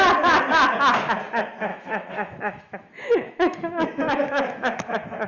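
People laughing: runs of quick chuckles, with a short break about halfway through.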